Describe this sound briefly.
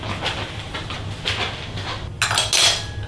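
Cutlery clinking and scraping on dinner plates in short scattered clicks.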